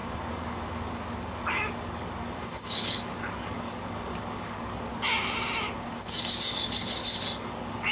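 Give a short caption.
Northern cardinal singing outside: repeated phrases of clear whistles that slide down in pitch, each run into a fast trill of quick repeated notes.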